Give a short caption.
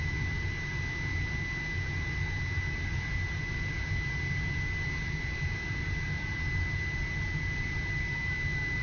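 Steady drone of a powered-up Gulfstream G450 heard in its cockpit: a low rumble under a constant high-pitched whine.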